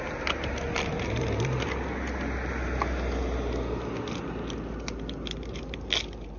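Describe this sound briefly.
Close, irregular crinkling, crackling and crunching as food is unwrapped and broken apart by hand for dogs feeding at ground level.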